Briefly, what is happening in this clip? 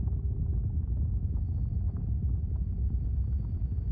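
A vibration test rig shaking a clamped laptop, giving a steady low rumble.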